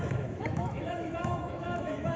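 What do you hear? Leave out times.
A basketball bouncing on a court floor during play, in irregular thuds, with voices over it.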